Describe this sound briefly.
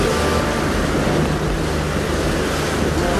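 Motorboat running at speed through choppy sea: a steady engine drone under the rush of water off the hull and wake, with wind buffeting the microphone.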